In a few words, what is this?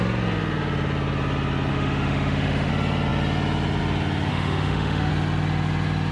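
pickup truck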